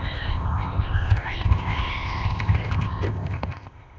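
Several voices shouting and calling out over one another across a soccer field during play, over a low rumble. The sound cuts off sharply near the end.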